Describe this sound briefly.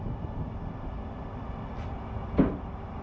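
Forklift engine running steadily.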